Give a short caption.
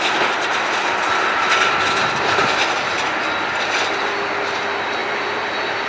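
Airbus A321 jet engines at idle as the airliner taxis: a steady whine and hum with a few faint high tones.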